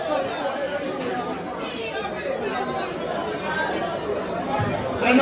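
Voices talking and chattering, then a man's voice, loud over a microphone, comes in about five seconds in.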